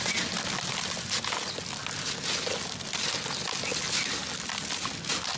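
Hands crushing and crumbling dry, powdery chunks in a container: dense, irregular crackling and crunching with many sharp clicks, over a low steady hum.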